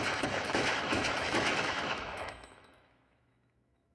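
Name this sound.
gunfire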